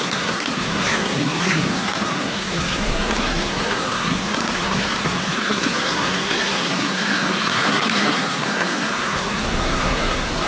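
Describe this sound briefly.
Steady hiss of sea water and light wind at a harbour quay.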